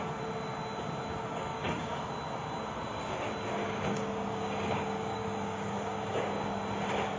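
Bosch BGS21X320 bagless canister vacuum cleaner running steadily with a high whine as its floor nozzle is pushed across a hard floor, with a few light knocks.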